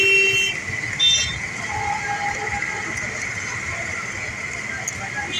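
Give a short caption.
Street traffic noise with vehicle horns tooting in short blasts about half a dozen times, over a steady background hum and distant voices.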